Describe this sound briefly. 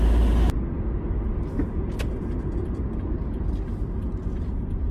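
Low, steady road and engine rumble heard from inside a moving car, with faint voices at times.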